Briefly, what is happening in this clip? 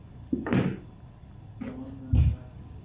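Heavy thumps on a floured bakery work table as dough is handled and rolled with a wooden rolling pin: about six loud knocks at uneven intervals, with a few lighter taps between them.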